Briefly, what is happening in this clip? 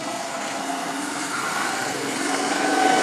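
A motor vehicle passing by.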